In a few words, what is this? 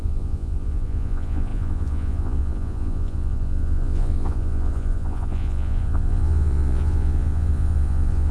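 motorcycle engine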